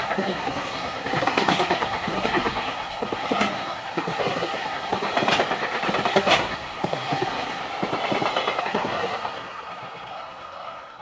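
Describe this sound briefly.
Japanese level-crossing warning bell ringing in a steady, regular ding.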